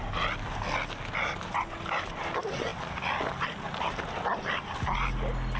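Bully-breed dog yipping and whining in quick excited bursts, two or three a second, as it strains against resistance bands tied to a tree. A low steady hum joins a little after four and a half seconds in.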